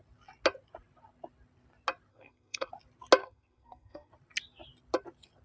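Eating sounds: a metal spoon clicking and scraping against a ceramic plate of fried rice, mixed with close-up chewing, as irregular sharp clicks every half second to a second.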